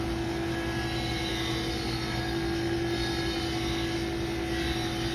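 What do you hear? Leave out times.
Bench buffing machine running, its spinning buffing wheel pressed against a brass trombone bell: a steady motor hum and whine under a shifting hiss as the brass is worked across the wheel.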